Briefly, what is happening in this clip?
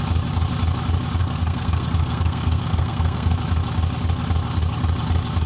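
Cammed Chevrolet Silverado V8 on open headers idling loud and uneven with a rapid pulsing lope, just after its first start. It sounds a little off.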